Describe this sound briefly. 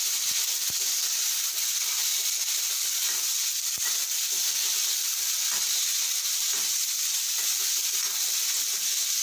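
Chopped onions and tomatoes sizzling steadily as they fry in hot oil in a kadai, stirred with a metal ladle that clinks against the pan now and then.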